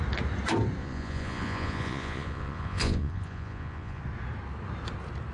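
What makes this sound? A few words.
compartment latch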